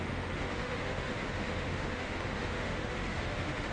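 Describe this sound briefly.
Maize sheller (corn thresher) running steadily with a loud, continuous mechanical drone and a dense noisy rush as it threshes the cobs and shelled kernels stream out.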